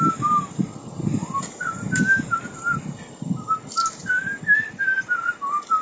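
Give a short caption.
Water splashing and trickling in a shallow rocky stream pool, with knocks and scrapes of someone moving over the stones.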